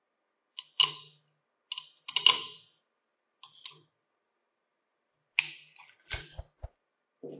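Sharp metal-on-metal clinks of two steel bolts being set into the holes of an angle grinder's flange nut and a screwdriver shaft knocking against them, in scattered single strikes with short ringing tails, starting about half a second in. A few duller knocks come near the end.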